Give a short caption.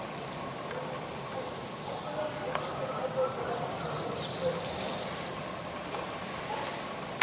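A flock of Bohemian waxwings giving high, thin trilling calls in repeated bouts, several birds overlapping.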